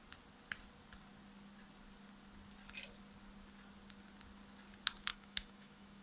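Cockatiel's beak nibbling and cracking seeds off a seed treat: faint, sparse clicks, with a quick run of three sharper clicks about four and a half seconds in.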